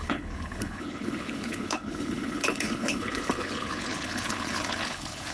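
Vegetable and fish curry simmering and sizzling in an iron wok under a clay lid, with several sharp knocks of the lid and utensil against the pan, the loudest about one and a half seconds in. Near the end a metal spatula stirs and scrapes through the vegetables.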